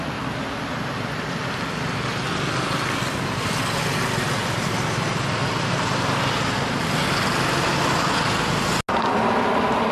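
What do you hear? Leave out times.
Steady outdoor background noise with a low traffic-like rumble and no distinct events.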